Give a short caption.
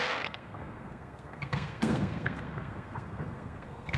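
Aerial fireworks bursting.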